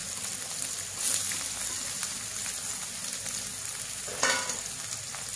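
Chopped red onion, ginger and garlic sizzling steadily in a little hot oil in a wok as the sliced garlic is tipped in. A short, sharper sound stands out about four and a half seconds in.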